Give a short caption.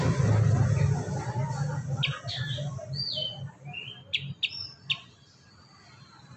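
Black-headed bulbul (kurincang) calling.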